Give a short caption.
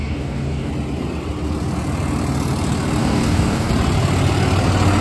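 Vacuum truck's engine running steadily while it drives the hydraulic pump that lifts the dump tank on its telescopic cylinder.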